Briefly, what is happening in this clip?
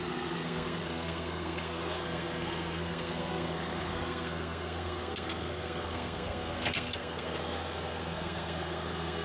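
Bobcat skid-steer loader's diesel engine running steadily, with a few sharp knocks and clatters from its grapple bucket and the debris it handles.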